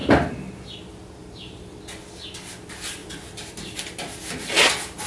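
Paintbrush scrubbing and dabbing thick rust-converter primer onto the steel bed frame: a short rasping stroke right at the start and another near the end, with quieter rubbing between. Faint, short, high chirps come a few times in the quiet stretch.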